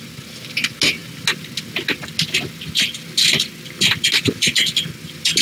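Irregular light clicks and rustling from hands working at the wire mesh panel of a kitten pen, with one sharper click about half a second in and busier clicking later on.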